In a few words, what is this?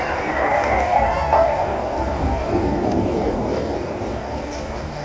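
wind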